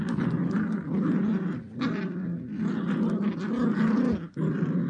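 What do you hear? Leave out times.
Cocker spaniel puppies, nearly eight weeks old, growling almost without a break as they play tug of war with a soft toy.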